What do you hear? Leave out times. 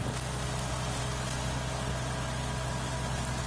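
Solis 26 compact tractor's diesel engine running steadily under load, driving a 1.25 m flail mower whose spinning rotor chops through heavy grass. The sound holds even throughout, with a few brief clicks.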